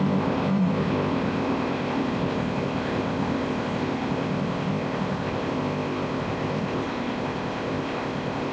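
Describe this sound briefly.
Sanriku Railway diesel railcar running through a tunnel, heard from the front of the cab: a steady engine drone under wheel-on-rail noise.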